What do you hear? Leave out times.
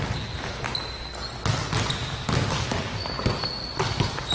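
Basketballs bouncing on a hardwood gym floor, irregular thumps as several players dribble and drive to the basket.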